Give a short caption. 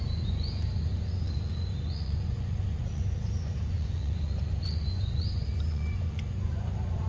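Forest ambience: a steady low rumble, over which a bird repeats short, high, rising chirps in runs of two or three.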